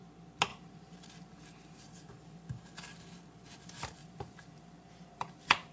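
Kitchen knife cutting potato slices on a plastic cutting board: a few separate sharp knocks of the blade hitting the board, the loudest about half a second in and near the end.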